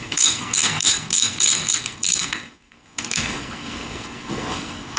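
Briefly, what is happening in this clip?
Socket ratchet clicking in several quick runs as it backs out the 5/8-inch bolts holding the oil pan onto a Clinton small engine.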